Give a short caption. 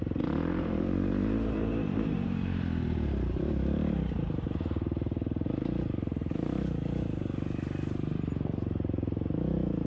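Dirt bike engine revving up and dropping back again and again, the throttle opened and closed in short bursts as the bike is ridden along a tight woods trail.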